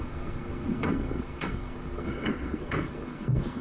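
A few faint, unevenly spaced clicks and taps over a steady low hum.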